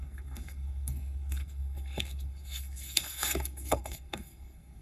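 Lenormand oracle cards being handled: faint papery slides and light taps as one card is set down and the next drawn, over a low steady hum.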